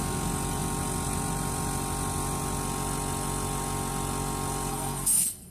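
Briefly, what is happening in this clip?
Steady mechanical hum of a running engine.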